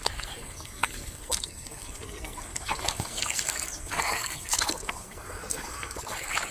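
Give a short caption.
Hands splashing and sloshing in shallow muddy water while feeling through the mud for fish, with water dripping and trickling.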